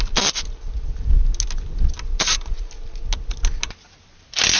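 Cordless power tool running on a 13 mm bolt of a front axle disconnect housing, a steady motor hum for about three and a half seconds with scattered metallic clicks and rattles. About four and a half seconds in comes a short, loud burst of noise.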